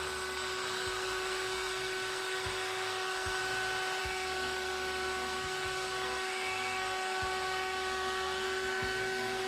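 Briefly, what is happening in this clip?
Handheld electric wood router running steadily at full speed with a constant high whine, routing lettering into a cedar board.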